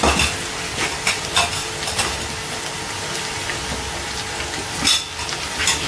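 Scattered clinks and knocks of a steel ladle against steel vessels as hot ghee is ladled onto powdered semolina and sugar in a pan and mixed in by hand, over a steady faint hiss. The sharpest knock comes about four and a half seconds in.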